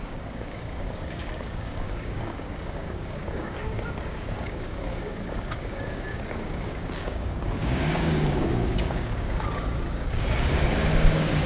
Rynek Kosciuszki, Bialystok, Poland - main square ambience 2